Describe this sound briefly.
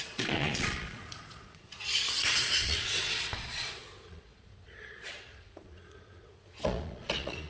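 A few knocks and thumps.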